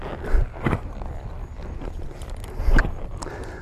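Friesian horse's hooves on sand arena footing: soft, irregular footfalls as the horse trots and turns, the clearest about a second in and about three seconds in.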